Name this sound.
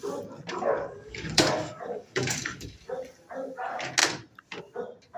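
dog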